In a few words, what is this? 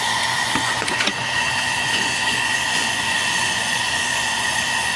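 steam locomotive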